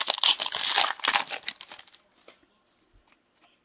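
Foil wrapper of a hockey card pack being torn open and crinkled by hand, stopping about two seconds in.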